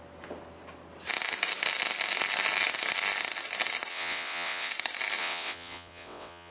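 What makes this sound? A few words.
saw and plane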